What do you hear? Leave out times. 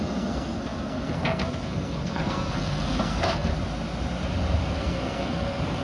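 Hyundai 220 crawler excavator's diesel engine running steadily under load as it digs soil and rock, with a few sharp knocks of the bucket and stones.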